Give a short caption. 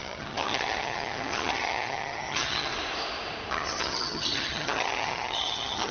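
A squash rally: the hard rubber ball cracking off rackets and the court walls again and again, with short high squeaks from players' court shoes on the wooden floor.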